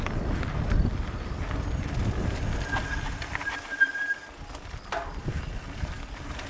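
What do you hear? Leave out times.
Mountain bike ridden fast down a dirt singletrack, heard from a bike-mounted camera: a steady low rumble of tyres on dirt and wind on the microphone, with sharp clicks and rattles from the bike now and then.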